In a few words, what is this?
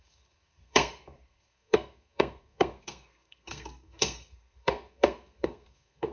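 bench vise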